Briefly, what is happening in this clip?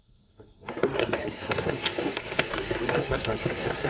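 18V cordless drill with a step cone bit boring through a boat's aluminium hull side. After a couple of sharp clicks.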